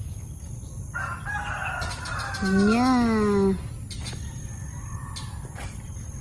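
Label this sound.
rooster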